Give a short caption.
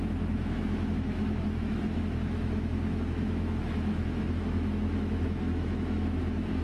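Steady low mechanical hum, unchanging throughout.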